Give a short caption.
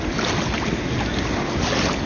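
Steady low wind rumble on the microphone over rushing, lapping shallow water.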